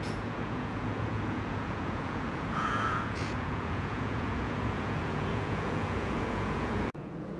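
A crow caws about two and a half seconds in, over a steady low background rumble.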